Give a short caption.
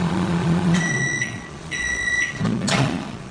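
Microwave oven running with a steady hum while it heats a wheat bag.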